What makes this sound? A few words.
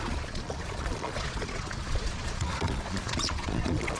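kayak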